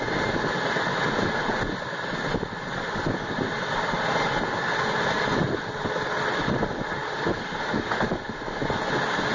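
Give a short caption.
Running noise of an LHB passenger coach at speed, heard from inside the train: a steady rumble of wheels on rail with constant irregular clatter and rattling.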